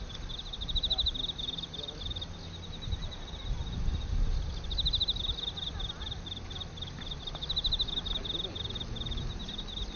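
Crickets chirping in repeated pulsed trills, phrase after phrase, over a low distant rumble from the departing train that swells around the middle.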